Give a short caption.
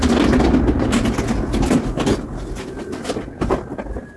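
Small household objects being handled: a scatter of knocks and clicks with some rustling as things are lifted out of a plastic storage box and set down on a metal-and-wood shelf.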